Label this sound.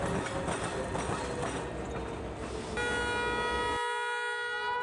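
freight train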